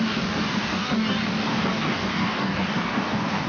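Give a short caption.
A Great Western Railway King-class steam locomotive working a passenger train past, its exhaust mixed with the train rolling over the track.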